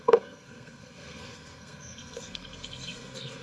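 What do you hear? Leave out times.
A few sharp clicks as hands work bait into the hopper of a small radio-controlled bait boat.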